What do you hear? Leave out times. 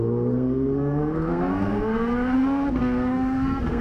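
Sport motorcycle engine revving up hard.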